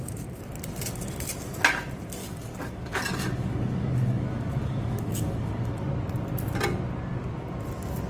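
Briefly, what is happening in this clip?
Garlic cloves being peeled by hand with a small knife over a stainless steel tray: a few scattered clicks and taps of the knife and cloves against the metal, over a low steady hum.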